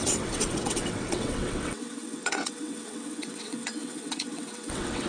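A metal utensil clicks and clinks against the pan and plate a few times as fried chicken is moved, the loudest clink about halfway through. Under it, breaded chicken sizzles steadily in shallow oil.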